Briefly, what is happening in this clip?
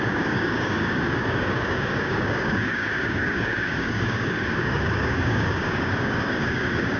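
Freefall wind rushing over a helmet-mounted camera's microphone: loud and steady, without a break.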